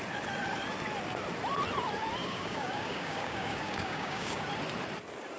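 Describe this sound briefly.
Electric motor and gear whine of a 1:10 scale JK Rock Cruiser RC rock crawler, rising and falling in pitch as the throttle changes while it climbs over river rocks, over a steady rush of flowing river water.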